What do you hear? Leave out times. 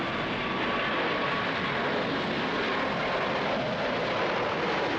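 Airbus A380's four Rolls-Royce Trent 900 engines at take-off thrust: a loud jet roar with whining tones that slide down in pitch as the aircraft climbs past.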